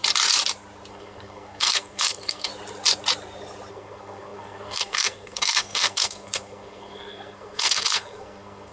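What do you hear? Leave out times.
Plastic YuXin Blue 4x4 speedcube being turned fast by hand.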